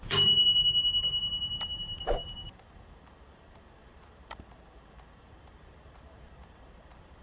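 A bell-like metallic ring: a sudden loud ding whose high tones die away over about two seconds with a fast flutter, like an alarm-clock bell. Near its end comes a short pop, and a faint click follows a couple of seconds later.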